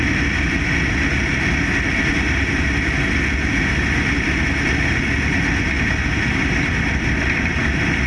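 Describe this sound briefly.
Factory stock dirt-track race car's engine running hard and steady at racing speed, heard on board the car, with no let-up in the sound.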